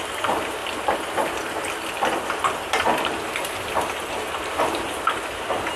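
Batter-coated chicken pieces frying in hot oil in a wok: a steady sizzle with irregular crackles and pops.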